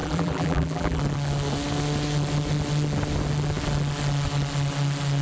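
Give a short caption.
Brushless motors and propellers of an HMF U580 quadcopter, recorded by the camera on board: a steady buzzing hum of several pitches over a hiss.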